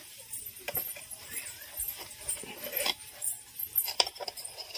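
Small kitchen knife cutting through a soft, spongy cake on a steel plate. Scattered light clicks and scrapes come from the blade touching the metal plate.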